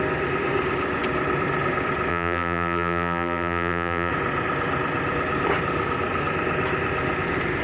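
A steady mechanical hum with several held tones over a low rumble, unchanging throughout.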